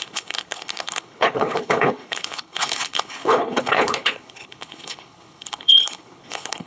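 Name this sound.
foil wrapper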